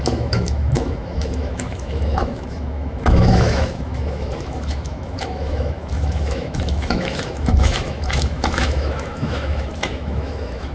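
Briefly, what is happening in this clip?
Wet squelching and squishing of hands rubbing thick chili seasoning paste into salted napa cabbage leaves in a stainless steel bowl, with many small irregular clicks over a low steady hum.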